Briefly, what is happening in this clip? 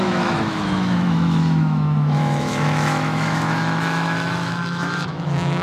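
Several GT4 race cars running hard past the track edge, their engines overlapping.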